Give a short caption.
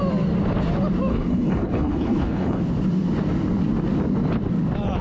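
Heavy wind rushing over the camera microphone on a moving roller coaster, with the steady rumble of the train running on the track.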